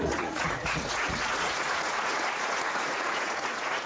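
Theatre audience applauding loudly and steadily for the curtain-call bow at the end of the play, with a few voices in the crowd near the start.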